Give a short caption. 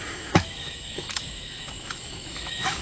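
Footsteps through dry leaves and undergrowth.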